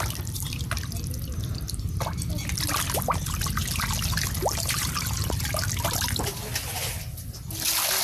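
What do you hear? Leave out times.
Water dripping and trickling with many small clicks and splashes over a steady low rumble.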